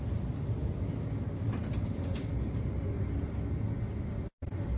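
Steady low rumble inside a moving tram, with a few brief clicks and rattles about two seconds in. The sound cuts out for a split second near the end.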